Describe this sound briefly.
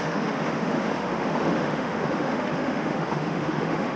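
River water rushing and splashing through a shallow riffle around a kayak, a steady even rush with scattered small splashes.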